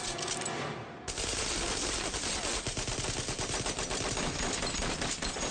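Several submachine guns and pistols firing together in sustained automatic fire, dense and overlapping, starting about a second in after a few sharp clicks.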